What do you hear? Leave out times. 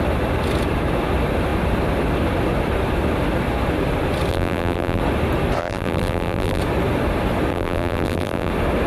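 Steady in-flight noise of a refueling tanker heard from the boom operator's station, an unbroken rush of airflow and engine noise.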